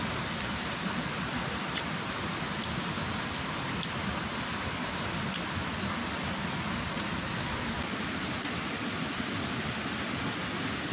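Steady rushing noise, like running water or rain, with a few faint clicks scattered through it.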